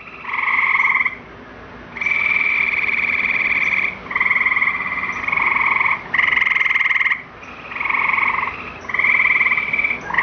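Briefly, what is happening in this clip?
A chorus of tree frogs calling.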